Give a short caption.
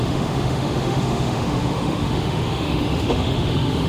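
Lada Granta driving on a wet road, heard from inside the cabin: a steady low engine hum mixed with tyre noise.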